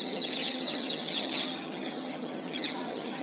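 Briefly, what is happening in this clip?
Small birds chirping in short, quick, falling chirps that come in a few clusters over steady background noise.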